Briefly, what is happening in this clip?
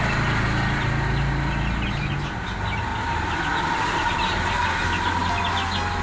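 Young chicks peeping in many short, high chirps over a steady low motor hum.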